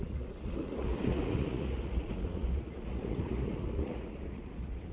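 Sea waves washing against a rocky shore, with wind buffeting the microphone.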